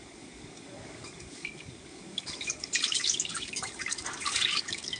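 Evaporated milk poured from a can into a stainless steel saucepan: a few faint clicks, then a stream of liquid splashing into the pot from about two and a half seconds in, loudest near the end.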